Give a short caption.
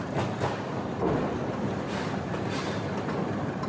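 Sheet-metal leveling rollers running while galvanized steel sheet passes through them, with frequent irregular clanks and rattles of the metal sheet.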